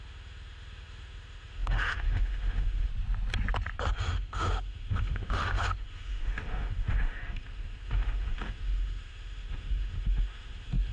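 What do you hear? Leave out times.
Action camera being handled and fitted to its mount.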